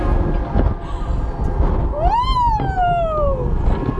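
A fairground ride rider's long whooping cry, about one and a half seconds in, rising briefly and then sliding down in pitch for about a second and a half. It is heard over a steady low rumble of wind buffeting the microphone as the gondola swings.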